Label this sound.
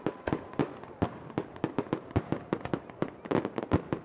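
fireworks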